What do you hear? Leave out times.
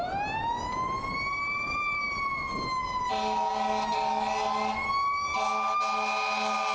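Fire engine siren wailing.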